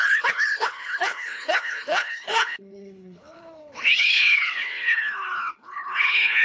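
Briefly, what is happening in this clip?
Two cats caterwauling at each other in a standoff.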